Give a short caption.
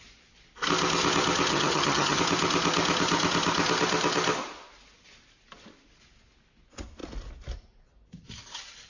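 Tokyo Marui AA12 electric airsoft shotgun, fitted with an M90 upgrade spring and a Nuprol high-torque motor, firing fully automatic: the gearbox cycles in rapid, even shot after shot. It comes in three bursts.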